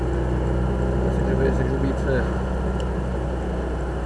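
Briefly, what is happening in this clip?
Citroën 2CV AZAM6's air-cooled flat-twin engine running steadily, heard from inside the cabin as a low drone.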